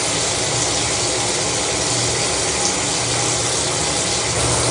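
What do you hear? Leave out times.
Water running steadily from a bathroom tap.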